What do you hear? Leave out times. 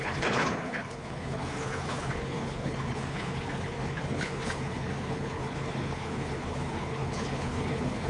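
Volvo excavator's diesel engine running steadily under load while its bucket rips through a wood-framed house: timber cracking and splintering, and debris crashing down in repeated bursts.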